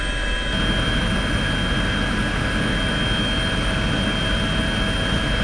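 Helicopter turbine and rotor noise heard inside the cabin, steady and loud, with a constant high turbine whine. It cuts off abruptly near the end.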